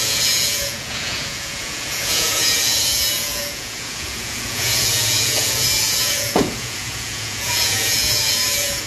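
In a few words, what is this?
compressed air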